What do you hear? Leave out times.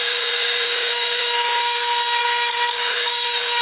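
Electric router spinning at high speed, a faint steady high-pitched whine, as its straight bit cuts a mortise into hard oak on a sliding mortising jig.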